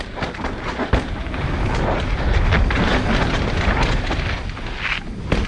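Enduro motorcycle ridden hard over a rocky trail: the engine running under throttle amid a constant clatter of knocks from rocks and the bike's chassis, with one sharp knock about half a second in.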